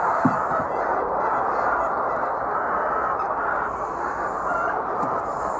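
A crowded flock of white laying hens clucking and calling all at once, a dense, steady chatter of many birds.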